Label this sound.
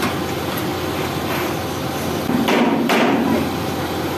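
hammer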